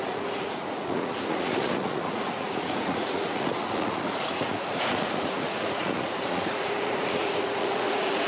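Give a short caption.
Wind buffeting the microphone over the steady rumble of airliner noise.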